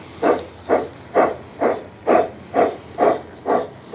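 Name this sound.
model train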